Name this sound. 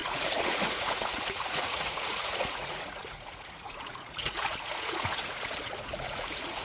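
water splashing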